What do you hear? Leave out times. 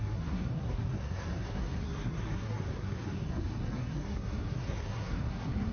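Steady wind and road noise picked up by an action camera mounted on the outside of a moving car: a dense, heavy rumble of airflow, tyres and engine, with a thin high whine running over it.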